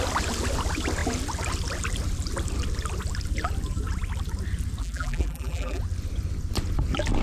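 Canal water lapping and trickling at a reedy bank, with many small ticks and light splashes over a steady low rumble. There is louder splashing near the end.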